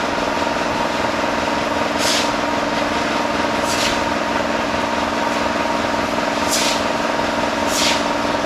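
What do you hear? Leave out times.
A machine runs with a steady hum made of several held tones.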